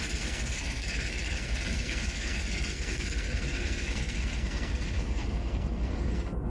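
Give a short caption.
New Holland 3630 tractor's three-cylinder diesel engine idling steadily.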